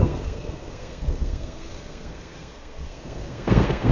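Thunder rumbling low, easing off in the middle, then a loud crash of thunder just before the end.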